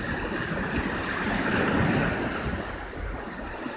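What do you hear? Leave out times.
Ocean surf washing up the beach.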